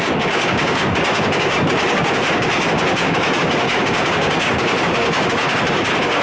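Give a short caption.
Nashik dhol ensemble: many large two-headed barrel drums beaten together in a fast, dense, unbroken rhythm, very loud.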